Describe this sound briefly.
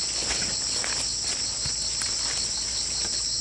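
Steady, high-pitched chorus of insects, with scattered sharp clicks and light knocks.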